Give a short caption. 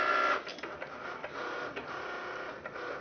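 Cricut Maker cutting machine running as it draws with its fine-point pen on cardstock.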